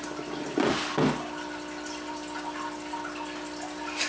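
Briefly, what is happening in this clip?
Aquarium filter running: a steady hum with water trickling and dripping.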